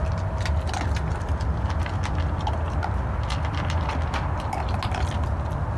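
Dogs eating dry kibble from bowls: irregular crunching and small clicks, several quick clicks at a time.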